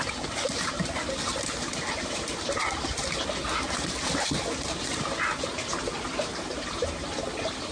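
Staffordshire bull terriers moving about on stone patio paving: scattered light claw clicks and scuffs on the slabs, with a few faint dog snorts.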